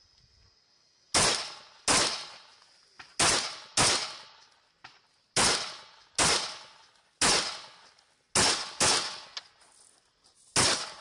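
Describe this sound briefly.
AR-15 rifle firing at close range, many sharp shots mostly in quick pairs and short strings, with brief pauses between groups.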